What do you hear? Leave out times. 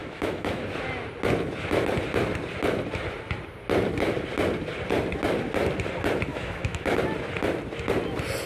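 Fireworks display: a rapid run of aerial shells bursting in bangs and crackles.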